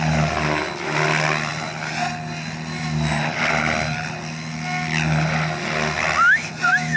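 Mikado Logo 600 electric RC helicopter flying aerobatics: a steady rotor hum with blade whooshes that swell and fade as it flips and passes. Near the end come a few quick rising and falling whistles, the loudest sound.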